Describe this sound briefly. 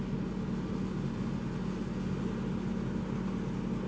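Road traffic passing.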